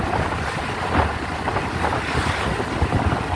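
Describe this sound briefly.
Wind buffeting the microphone of a moving motorcycle, over its small engine running.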